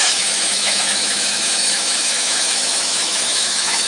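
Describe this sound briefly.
Wood-Mizer LT15 band sawmill with an electric motor, its band blade sawing lengthwise through a squared timber: a steady, loud sawing noise.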